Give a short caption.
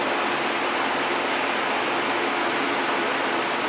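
Steady, even rushing background noise.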